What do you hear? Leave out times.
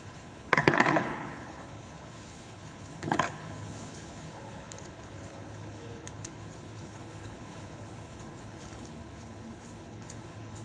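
Two metallic clanks over a steady low hum.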